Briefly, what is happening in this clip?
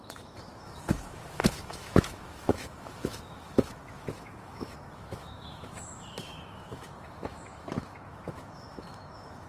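Outdoor walking ambience.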